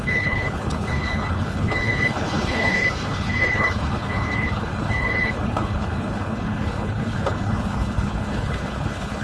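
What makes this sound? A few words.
tailgate buzzer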